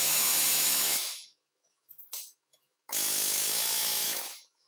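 Pneumatic air hammer rattling in two bursts of about a second and a half each, hammering a suspension stud through the steering knuckle to free it. A short click between the bursts.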